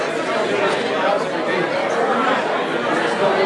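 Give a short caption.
Congregation chatter: many people talking at once in a large room, overlapping conversations with no single voice standing out.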